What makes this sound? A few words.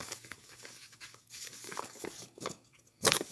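paper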